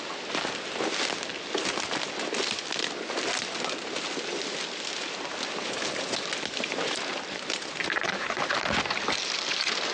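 Dry twigs and brush snapping and scraping with footsteps through dead grass, close to the microphone: irregular sharp cracks throughout, thickest about seven and a half to eight and a half seconds in.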